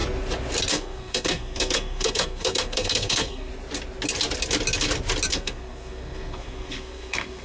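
Metal parts of an Admiral record player's changer mechanism clicking and snapping as a spring-loaded lever is worked back and forth by hand: a quick, irregular run of sharp clicks for about six seconds, then one more click near the end. The mechanism has just been flushed with alcohol and now moves freely, where dried-up lubricant had made it sticky.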